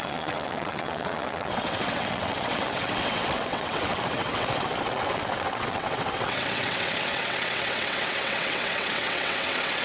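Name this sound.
helicopter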